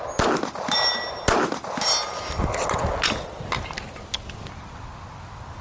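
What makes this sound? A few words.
gunshots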